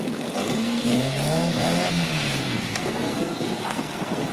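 Ford Granada Mk3 saloon driving slowly past at low revs, its engine note rising and then falling as it passes, with tyres crunching over gravel.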